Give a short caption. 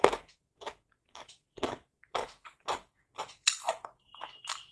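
Close-miked crunchy chewing of raw carrot with rice.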